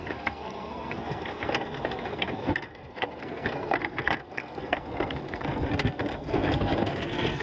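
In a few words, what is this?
crab pot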